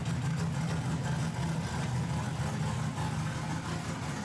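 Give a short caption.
A vehicle engine idling steadily with a loud, low rumble.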